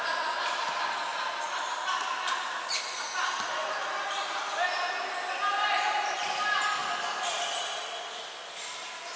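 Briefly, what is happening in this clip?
Live indoor basketball game: the ball bouncing on the court with sharp knocks, and players and spectators calling out indistinctly, echoing in a large gym hall.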